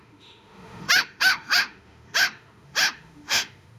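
A puppy yapping in short, high barks: one right at the start, then a run of six more over the next two and a half seconds.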